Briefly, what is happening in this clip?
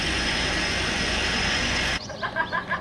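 Cessna Caravan cargo plane's turboprop engine running as it taxis.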